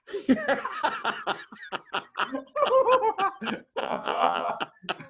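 Men laughing hard together, in quick repeated bursts of laughter that start just after a brief pause.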